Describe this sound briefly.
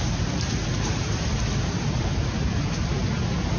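Steady background hiss with a few faint, brief clicks.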